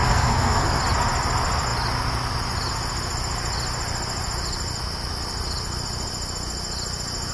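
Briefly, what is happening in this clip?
Late-summer evening insect chorus.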